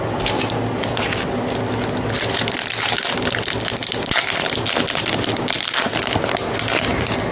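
Plastic foil wrapper of a hockey card pack being torn open and crinkled by hand: a few light crinkles at first, then a dense run of sharp crackles from about two and a half seconds in, with one louder snap in the middle.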